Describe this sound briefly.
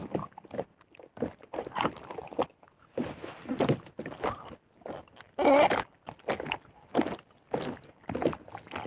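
Nylon gill net crackling and rustling as a fish is worked free of the mesh by hand, in many short irregular bursts.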